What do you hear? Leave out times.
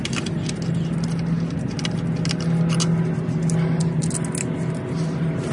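Light, irregular metallic clicks and clinks of a spark plug socket and extension as new spark plugs are threaded into the cylinder head of a BMW N20 2.0-litre turbo four-cylinder, over a steady low hum.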